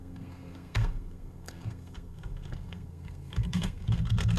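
Typing on a computer keyboard: a single key press about a second in, the Enter key running a command, then a quick run of keystrokes near the end as the next command is typed.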